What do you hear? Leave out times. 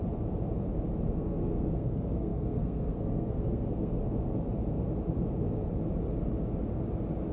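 Car travelling at highway speed: steady low road and tyre noise.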